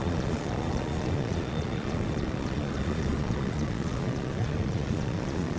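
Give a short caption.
AgustaWestland AW101 (JMSDF MCH-101) helicopter running on the ground as it taxis: a loud, steady rush of turbine engine and main rotor noise with a fast regular rotor beat.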